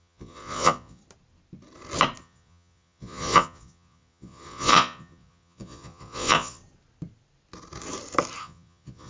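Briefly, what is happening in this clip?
Kitchen knife chopping vegetables on a cutting board.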